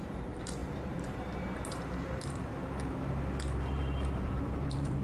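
Close-miked chewing and mouth sounds of a person eating soft fried luchi with pumpkin curry by hand, with sharp wet smacks and clicks every half second to second or so. A low steady hum runs underneath.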